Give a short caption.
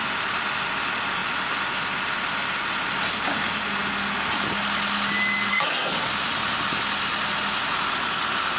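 A 2000 Case 580L backhoe's four-cylinder diesel engine running steadily.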